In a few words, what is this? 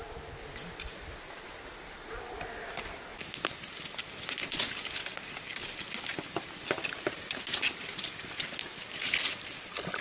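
cookware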